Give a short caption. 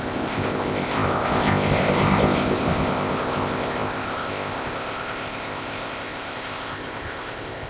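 Ocean surf breaking and washing in over sandstone rock ledges, swelling and ebbing.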